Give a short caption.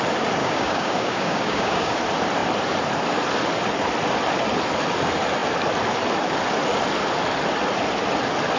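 Shallow Alpine river running fast over stones and gravel, close to the microphone: a steady rush of water.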